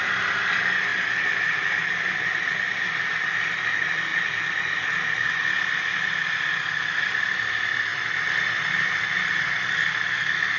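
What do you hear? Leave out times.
Clicks and light plastic knocks as the blade, bowl and motor lid of a small electric food chopper are fitted together.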